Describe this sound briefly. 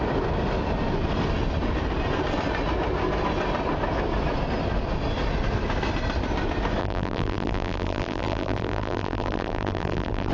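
Freight train's boxcars and tank cars rolling past: a steady low rumble of steel wheels on rail, with the wheels clicking over rail joints.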